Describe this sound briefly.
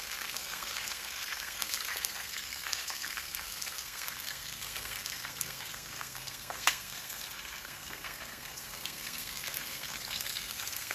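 Croaker fish pieces deep-frying in hot oil.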